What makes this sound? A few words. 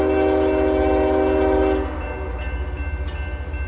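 train horn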